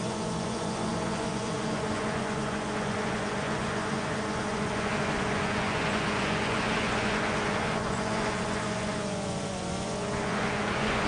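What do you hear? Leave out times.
Multirotor drone's electric motors and propellers whining steadily, heard from the camera on board.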